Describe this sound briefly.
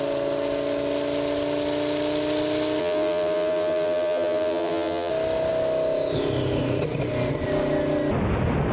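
Twin-turbo Lamborghini Gallardo Superleggera's V10 running at a steady cruise, heard close to the exhaust.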